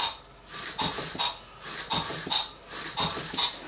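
Stuart 5A model steam engine running slowly on very low-pressure compressed air, its exhaust puffing about twice a second; the air pressure is too low for it to run well.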